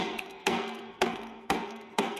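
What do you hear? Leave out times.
Lid being struck down onto a filled five-gallon plastic bucket.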